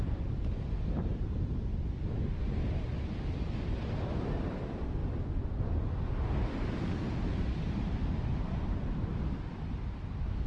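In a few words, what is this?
ocean waves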